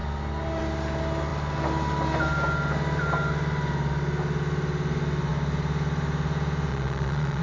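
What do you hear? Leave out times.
Diesel engine of a Cat 259B3 compact track loader running steadily.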